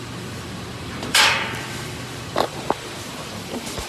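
A single loud metallic clang with a short ringing tail about a second in, then two lighter knocks a little later, over a steady low hum.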